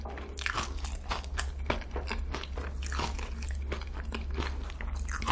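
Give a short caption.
Close-miked chewing of crisp croquant choux pastry: a steady run of small crunches from the crumbly crust.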